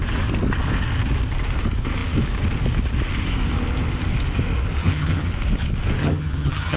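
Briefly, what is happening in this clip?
Wind buffeting the microphone of a mountain bike riding down a loose, rocky trail, with irregular knocks and clatter of tyres and bike over rocks.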